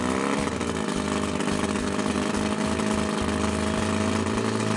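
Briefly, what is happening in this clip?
1983 Mercury Classic 50 two-stroke outboard running on the trailer, its speed dropping and picking back up several times between spells of steady running.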